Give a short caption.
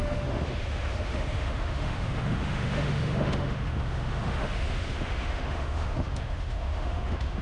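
Wind buffeting the microphone of a camera on a moving electric scooter, with a steady low rumble from the ride over paving.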